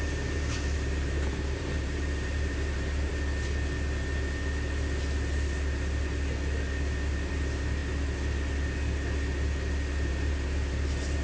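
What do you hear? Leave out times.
LiAZ-5292.65 city bus idling at a stop: a steady low engine drone heard from inside the passenger cabin.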